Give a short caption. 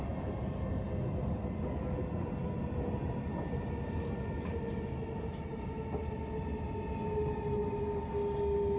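Inside an SMRT C151 (Kawasaki–Kinki Sharyo) metro train on the move: a steady rumble of wheels on rail, with a traction motor whine that falls slowly in pitch as the train slows.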